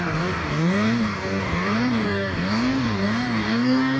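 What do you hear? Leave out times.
Ski-Doo Freeride 850 Turbo snowmobile's two-stroke twin engine revving up and down again and again as it pushes through deep, heavy wet snow.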